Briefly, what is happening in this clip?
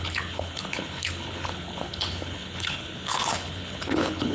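Close-miked eating: spicy instant noodles slurped and chewed with many wet mouth clicks, mixed with crunchy bites of raw cucumber.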